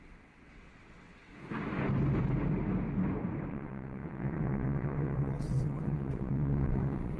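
Thunder breaks in suddenly about one and a half seconds in and rumbles on in a long deep roll that swells several times, easing off near the end. Steady heavy rain runs underneath.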